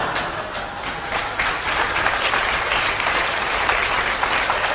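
Live theatre audience applauding a comedy punchline: many hands clapping steadily, a dense, even sound with no break.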